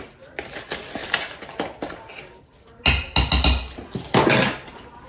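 Metal measuring spoon scooping baking soda in a plastic zip bag, the bag rustling, then knocked sharply against the rim of the mixing bowl in two quick clusters of clinks past the middle.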